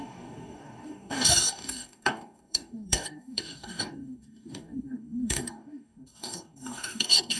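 Drilled steel plates clinking and clattering as they are handled and shifted on a drill press's metal table: a run of irregular, sharp metallic knocks, the loudest about one and a half seconds in.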